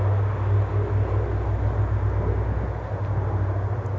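Steady low drone of a propeller transport aircraft's engines overhead during a parachute drop.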